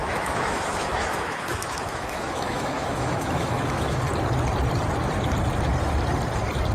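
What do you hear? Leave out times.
Small mountain creek babbling steadily as it trickles over rocks.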